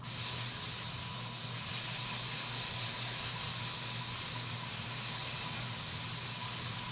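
Iwata airbrush spraying paint through a stencil: a steady airy hiss that breaks off for an instant just after the start, then runs on evenly.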